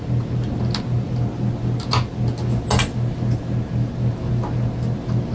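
Plastic LEGO pieces clicking as they are pressed onto a model: two sharp clicks a little under a second apart, with a couple of fainter ones, over a low steady hum.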